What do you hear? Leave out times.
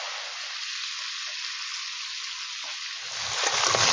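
Chicken pieces deep-frying in hot oil in a steel wok.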